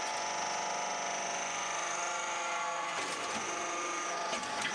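Metal-scrap briquetting press running, with a steady multi-tone machine whine. A few sharp metallic knocks come just after three seconds and again near the end.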